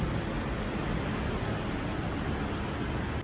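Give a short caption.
Steady city road traffic: cars and other vehicles running past on a busy avenue.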